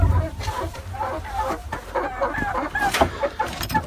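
Chickens clucking softly in a coop, a run of short, scattered calls with a few light knocks among them.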